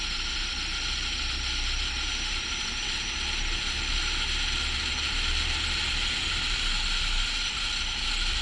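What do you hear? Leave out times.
Volvo FH16 700 truck driving along a snowy road: a steady rush of road and wind noise over the low drone of its 16-litre straight-six diesel engine.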